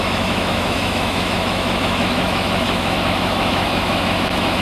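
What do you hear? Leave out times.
Alsthom AHK-class diesel-electric locomotive's diesel engine running steadily at low revs with an even, low hum.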